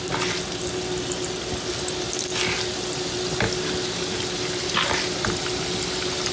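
Moong dal bhallas frying in oil in a kadhai: a faint, steady sizzle and bubbling, with a few soft plops and splashes as balls of batter are dropped in by hand.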